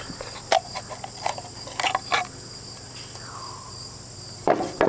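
Crickets chirring steadily while the metal cover of a Lucas voltage regulator is worked off by hand: a few light clicks, then two sharp metal clicks near the end.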